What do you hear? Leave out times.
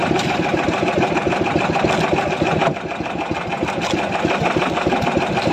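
Small boat engine running steadily, its rapid, even firing beat unbroken, with a few slight dips in level.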